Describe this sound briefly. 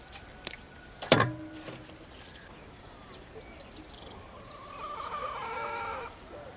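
Hands swishing and splashing sorrel leaves in a plastic basin of water.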